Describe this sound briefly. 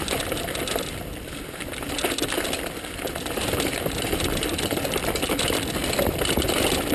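Mountain bike rolling over rocky singletrack: a steady rattle of tyres on stones and the bike jolting.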